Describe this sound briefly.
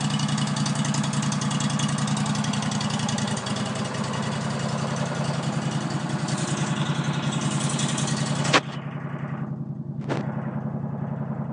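Countax C800HE ride-on mower's engine idling steadily.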